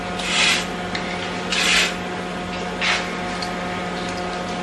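Wooden rolling pin rolled over floured pastry on a worktop: three short rubbing strokes, about a second apart, over a steady low hum.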